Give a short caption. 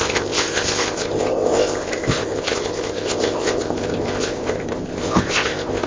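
Heavy iron chains clinking and jangling irregularly as chained prisoners are moved about.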